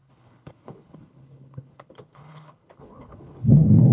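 Lexus LC 500's 5.0-litre naturally aspirated V8 with an aftermarket exhaust starting up: a few faint clicks, then about three and a half seconds in the engine fires suddenly and runs loudly.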